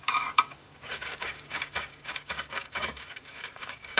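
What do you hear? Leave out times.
Small screwdriver clicking and scraping against the rusty pressed-steel tabs of a toy truck plate as they are pried open.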